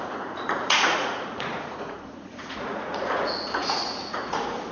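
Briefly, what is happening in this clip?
Table tennis rally: the ball clicking in rapid, irregular succession off the bats and the table, one bat faced with Sauer & Tröger Hass 2.1 mm short pips rubber.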